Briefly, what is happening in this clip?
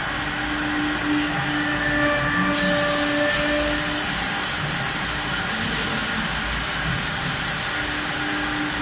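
Multi-spindle CNC wood router running with a steady whine as it cuts a wood panel, under the hiss of a compressed-air blow gun clearing chips.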